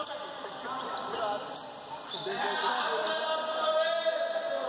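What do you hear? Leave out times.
Futsal ball being kicked and bouncing on a hard indoor court, knocks echoing in a large gym hall, with players shouting and calling during play.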